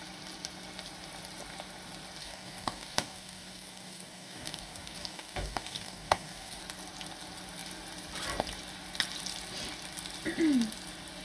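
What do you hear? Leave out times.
Panko-breaded squid rings deep-frying in hot vegetable oil in a stainless steel pot.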